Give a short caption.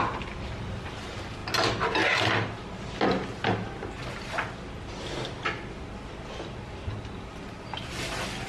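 Scattered knocks and clatter of kitchen utensils around a stainless-steel mesh sieve: a plastic tub knocked against the sieve as grated vegetable pulp is emptied into it.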